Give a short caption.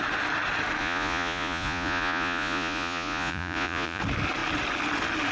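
Mountain bike rolling downhill on a dirt and gravel trail: continuous tyre-on-dirt and frame rattle noise picked up through the handlebar mount.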